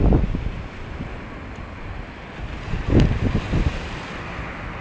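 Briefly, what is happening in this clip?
Sea waves breaking and washing over the rocks of a sea wall, a steady surf noise.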